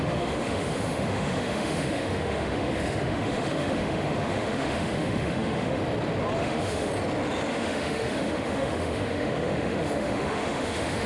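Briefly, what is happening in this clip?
Double-stack container train passing at close range: a steady, loud rolling noise of its cars' wheels on the rails.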